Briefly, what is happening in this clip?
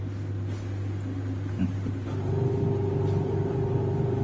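Steady low mechanical hum.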